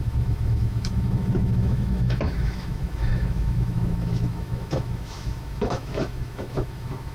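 A few short clicks and knocks over a low steady hum, the loudest knock about two seconds in and a quick cluster of knocks around five and a half to six and a half seconds in.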